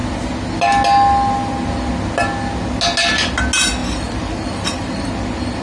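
Stainless steel spoon and plate clinking against a stainless steel bowl while dry spice powders are mixed: about eight sharp metallic clinks, a few ringing briefly, most of them between about a half and four seconds in.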